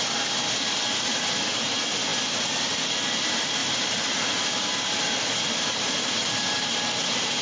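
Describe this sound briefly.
Steady hiss of a car-body paint spray booth, with robotic spray guns atomising paint over moving air, and a faint steady high whine running through it.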